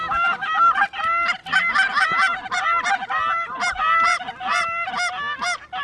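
Canada geese honking and clucking, many calls overlapping in quick succession.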